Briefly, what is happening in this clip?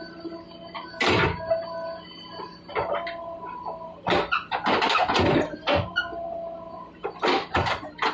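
JCB backhoe loader digging with its rear bucket into rocky soil: the diesel engine runs steadily under hydraulic load while the bucket scrapes the bank and stones and earth clatter down in several loud bursts.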